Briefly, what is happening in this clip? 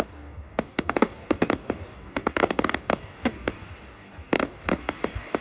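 Fireworks going off.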